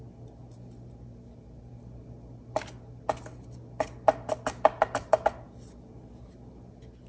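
A series of about ten sharp taps of a hand-held card edge on a paper-covered craft table, quickening as they go, knocking loose glitter off the glued surface.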